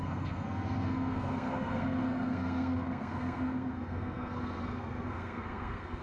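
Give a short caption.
A passing motor vehicle.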